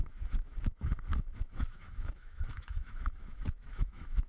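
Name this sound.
footsteps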